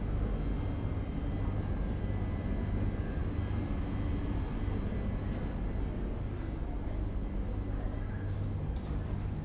Rouen, France - Rouen station
A trip into the Rouen station, on a saturday afternoon, and taking the train to Paris.